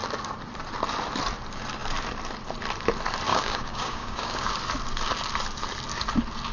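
Paper burger wrapper crinkling and rustling as it is handled and folded, with a soft thump near the end.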